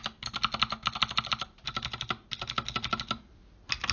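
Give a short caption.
Keychron K14 mechanical keyboard with Gateron Blue clicky switches being typed on in fast bursts of key clicks, broken by short gaps.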